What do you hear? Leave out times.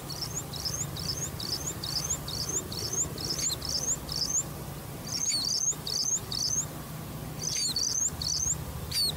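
Newly hatched bird chicks peeping.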